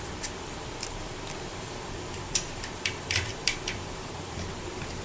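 A few faint, sharp clicks and ticks of a small screwdriver working the tight screws that hold the Fluke 101 multimeter's circuit board, most of them in a cluster past the middle, over a faint steady low hum.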